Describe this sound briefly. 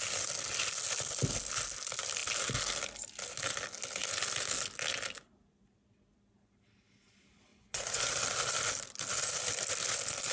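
A large heap of sewing buttons being raked, scooped and poured back by hand: a dense, continuous clatter of buttons clicking against one another.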